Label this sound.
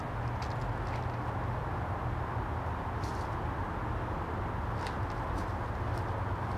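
ambience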